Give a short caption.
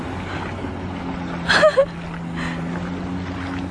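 Jet ski engine droning steadily as it cruises past, heard across open water.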